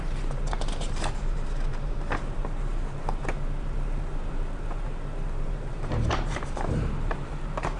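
Paper rustling and crinkling in short, scattered crackles as a folded instruction leaflet is handled and turned, with a busier stretch of handling about six seconds in, over a steady low hum.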